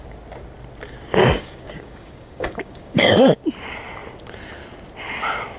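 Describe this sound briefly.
A man breathing audibly close to the microphone.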